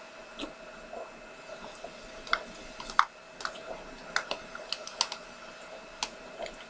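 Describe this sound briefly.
A fork clicking and tapping against a slime container while stirring slime, in irregular sharp clicks.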